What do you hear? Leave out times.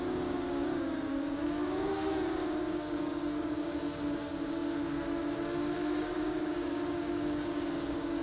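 Babybeast v2 brushless motors spinning 6-inch props on a 3D-printed Ridgeback 280 FPV quadcopter, heard from its onboard action camera: a loud, steady buzzing whine.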